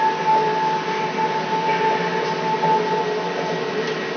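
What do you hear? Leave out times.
Audio of the TV episode being watched, played low: a steady, held drone of a few sustained tones over faint background noise.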